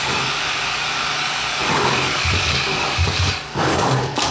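SMTmax pick-and-place machine running a placement sequence: a steady whir from the running machine, with a few low thuds about halfway through and several sharp clicks near the end as the placement head works.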